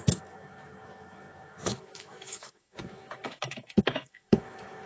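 Computer keyboard being typed on: irregular, faint keystrokes, some single and some in quick clusters, over a steady low hum.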